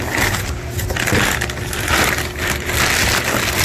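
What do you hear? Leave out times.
Plastic box liner and bagged fish being handled: irregular rustling and crinkling of plastic sheet as hands pull it back and dig through the bags.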